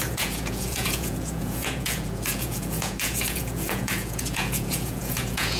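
Tarot deck shuffled by hand, overhand: a string of irregular light snaps and clicks as cards slide and tap together, with a short rustling hiss near the end.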